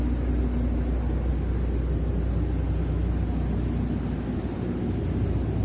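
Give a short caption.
Steady drone of running generator sets: a loud engine noise over a deep, even hum.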